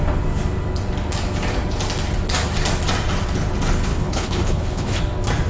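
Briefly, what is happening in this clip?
Scissors cutting open a plastic sachet of cookie mix, the packet crinkling in the hands: a run of irregular short snips and rustles.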